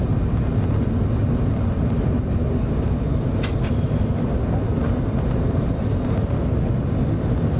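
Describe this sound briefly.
Steady low rumble of an E7 series Shinkansen running at speed, heard from inside the passenger cabin, with scattered light clicks.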